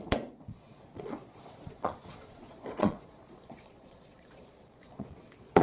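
Quick clinks of a utensil against a metal frying pan, then water poured from a kettle into a pan of gravy, with a louder clatter of pans near the end.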